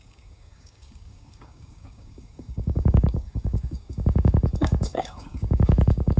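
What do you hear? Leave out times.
A small sponge dabbed rapidly against a vinyl reborn doll head to work on a layer of paint.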